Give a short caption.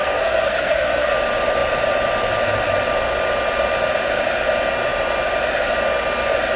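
Stampin' Up! heat tool (a crafter's embossing heat gun) blowing steadily, drying wet ink on watercolor paper. Its fan hum is even throughout, with a thin steady whine over it.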